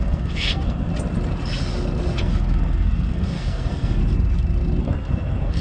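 Boat engine running steadily at trolling speed, a constant low drone with a faint steady hum above it, and a few brief hisses over it.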